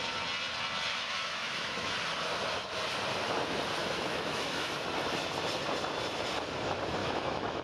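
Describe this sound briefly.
The twin CFM56-7B turbofan engines of a Boeing 737-800 run steadily as it moves down the runway.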